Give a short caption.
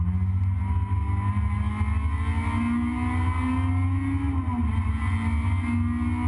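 Toyota Corolla race car's engine heard from inside the cabin under hard driving.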